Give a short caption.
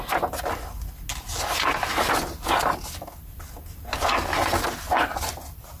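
Paper handling: a series of short rustling swishes as book pages and dust jackets are turned and moved.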